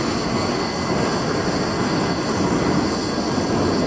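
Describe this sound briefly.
Steady noise of a jet airliner running on the airport apron.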